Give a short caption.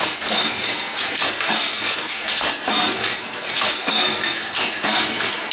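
A 10-ton mechanical power press punching out small metal pieces, stroke after stroke: a rapid, steady run of sharp clanks over the running hum of its motor and flywheel.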